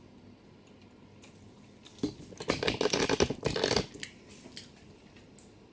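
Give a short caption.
Handling noise as the camera is picked up and moved.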